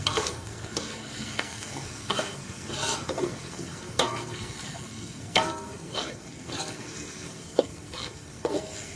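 Metal spatula scraping and knocking against a wok as vegetables are stir-fried, with a steady sizzle of frying underneath. The strokes come irregularly, and a few ring out as clinks in the second half.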